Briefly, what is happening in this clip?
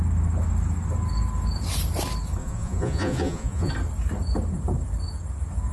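Steel flat bar and C-clamp scraping and clicking on a Chevy Silverado's parking brake cable and frame as the setup is pulled back to compress the automatic parking brake cable tensioner's spring, with scattered clicks and knocks.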